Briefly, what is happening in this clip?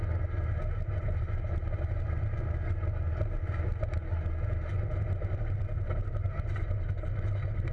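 Peugeot 207 rally car driven at speed on a dirt road, heard from inside the cabin: a loud, steady, low rumble of engine and road noise, with the engine pitch rising and falling a little.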